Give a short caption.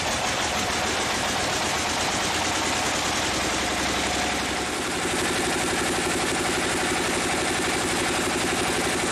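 Bandsaw mill machinery running loudly.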